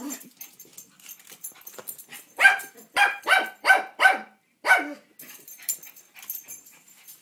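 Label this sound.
dog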